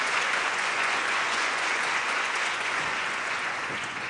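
Concert hall audience applauding, the applause starting to die away near the end.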